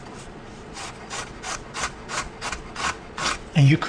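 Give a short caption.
Chef's knife chopping onion on a wooden cutting board: sharp knocks of the blade on the board in quick runs of several strokes, broken by short pauses and a few harder single chops.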